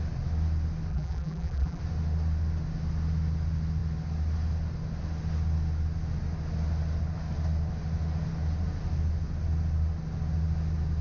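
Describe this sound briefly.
Motor cruiser under way at speed: its engines drone steadily, with a constant rush of water and wind over the hull.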